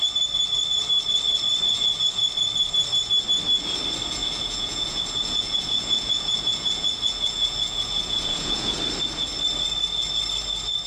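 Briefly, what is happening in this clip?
Metal lathe turning an atta chakki (flour mill) bearing cup, the cutting tool taking a continuous cut with a steady high-pitched squeal that pulses quickly in loudness over the noise of the spinning machine.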